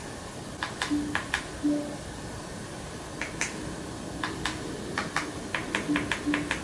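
Small, sharp button clicks as a projector's settings menu is navigated. A few come spaced apart, then a quicker run of them near the end, with faint short low beeps among them.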